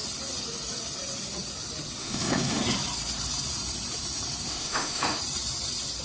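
Cubed gourd tipped into an aluminium pressure cooker of frying masala: a soft clatter and thud about two and a half seconds in over a steady sizzling hiss, then a couple of light metal clicks of the ladle against the pot near the end.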